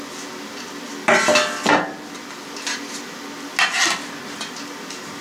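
Stainless-steel trays clanking as they are set down and handled: a cluster of metal knocks with brief ringing about one and a half seconds in, then another sharp clank just before four seconds.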